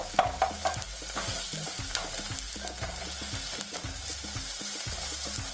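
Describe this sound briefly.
Diced onions and garlic sizzling in hot oil in an aluminium pot, stirred with a wooden spoon that scrapes and taps irregularly against the pot.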